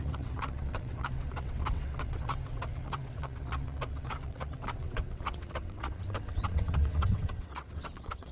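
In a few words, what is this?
dog footsteps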